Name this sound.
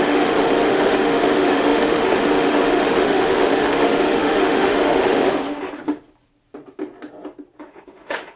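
sewing machine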